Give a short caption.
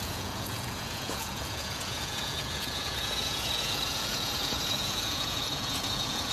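Traxxas TRX-4 Sport electric RC crawler driving over dirt.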